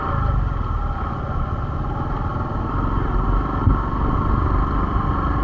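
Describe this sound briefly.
Small vehicle running steadily as it travels along a rough dirt track.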